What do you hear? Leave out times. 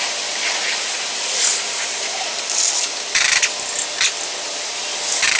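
Wheel-removal work on a car: sharp metallic clicks and clinks from tools and lug nuts come in scattered runs.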